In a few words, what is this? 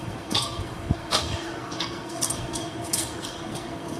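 propane tank fitting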